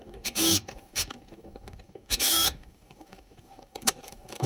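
Two short scraping noises about a second and a half apart, with a few light clicks between and after, as a plastic wall plate is worked loose and pulled down from the wall.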